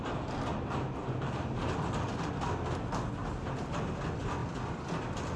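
Steady wind rush on an action camera's microphone while riding a VSETT 11+ electric scooter, with rapid, irregular rattling clicks from the scooter running over a rough surface.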